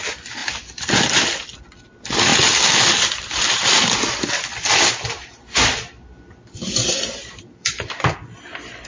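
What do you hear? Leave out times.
Kitchen handling sounds while smoothie ingredients are prepared: a milk bottle and a plastic blender beaker are picked up and set down with scattered knocks, between stretches of noise.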